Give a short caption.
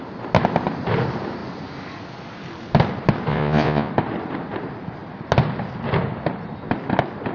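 Aerial fireworks bursting one after another.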